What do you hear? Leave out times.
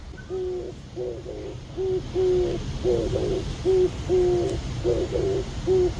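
Oriental turtle dove cooing.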